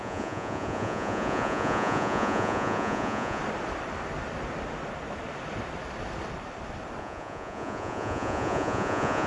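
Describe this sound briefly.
Ocean waves breaking.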